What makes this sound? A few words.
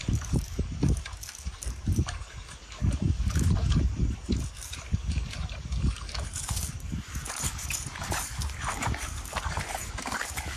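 wind, voice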